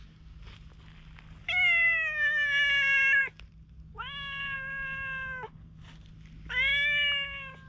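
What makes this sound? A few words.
cat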